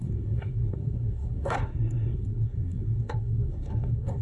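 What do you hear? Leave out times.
Fingernails picking and scratching at the tape and edges of a cardboard-backed plastic blister toy package, with scattered sharp clicks and short tearing rustles as the stubborn package is pried at.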